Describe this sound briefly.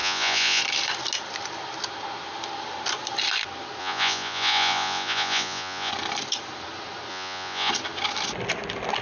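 Kitchen knife slicing cucumber on a plastic cutting board: many sharp, irregular taps of the blade hitting the board.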